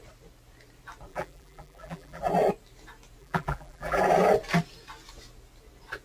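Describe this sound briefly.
Hands handling and rubbing a cardboard box and paper packing on a table, with scattered light knocks and taps.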